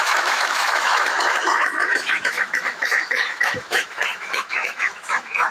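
Audience applauding: a dense patter of clapping that thins to scattered single claps toward the end.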